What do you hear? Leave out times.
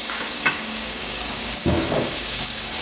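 Butter melting and sizzling in a hot stainless steel pan: a steady frying hiss with scattered small crackles and pops.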